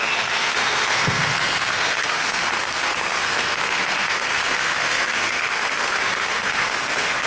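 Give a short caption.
Large crowd applauding steadily.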